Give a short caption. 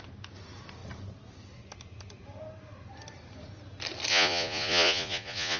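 Plastic wrapping on a box of 2022-23 Panini Prizm Fast Break basketball cards and its packs being torn open and crinkled, in irregular bursts.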